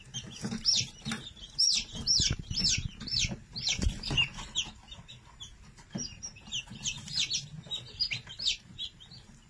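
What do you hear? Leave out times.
A young chick peeping.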